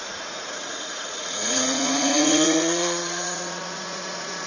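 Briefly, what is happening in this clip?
Tiger 40 radio-controlled model plane's OS 61 nitro engine opening up to full throttle for takeoff.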